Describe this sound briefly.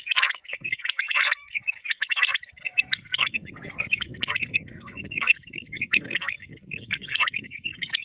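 Common quail (batair) calls, a dense run of rapid, overlapping high chirping notes without pause, recorded as a lure call for netting quail.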